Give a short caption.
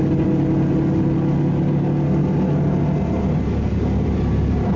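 SVARZ-MAZ-6235.00 trolleybus running, with a steady low rumble and an electric motor whine that slowly rises in pitch as it gathers speed.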